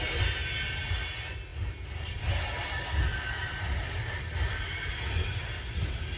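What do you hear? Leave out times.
Coal cars of a long freight train rolling past: a steady low rumble of steel wheels on rail, with high-pitched wheel squeals coming and going.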